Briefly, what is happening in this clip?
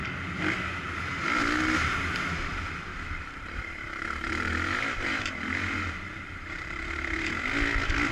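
Motocross bike engine heard onboard, revving up hard and easing off again and again through corners and jumps, with a few sharp knocks along the way.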